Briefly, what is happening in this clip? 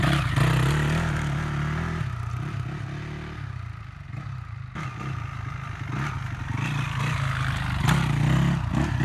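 Yamaha WR426 dirt bike's four-stroke single-cylinder engine being ridden, revving up and easing off again and again as the throttle is worked, its sound swelling and fading as the bike comes near and moves away.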